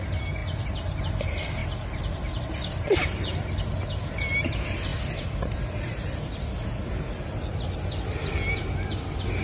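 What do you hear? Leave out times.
Outdoor rural ambience.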